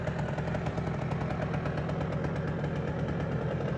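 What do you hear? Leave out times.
Aprilia Red Rose Classic 125 motorcycle engine idling steadily, a fast even pulse from its chrome exhaust.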